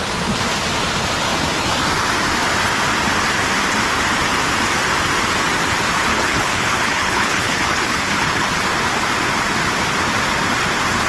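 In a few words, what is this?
river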